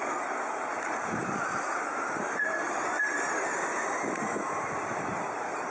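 RC short-course trucks racing on a dirt track, a steady blend of motor and tyre noise. Two short, high beeps stand out about 2.5 and 3 seconds in.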